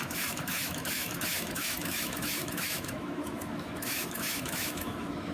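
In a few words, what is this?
spray bottle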